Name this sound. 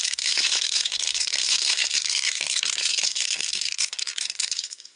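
plastic bag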